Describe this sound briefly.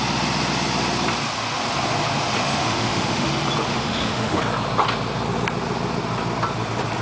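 Lifted square-body pickup truck's engine running at low speed as it crawls over a rough gravel trail, growing louder as it comes closer.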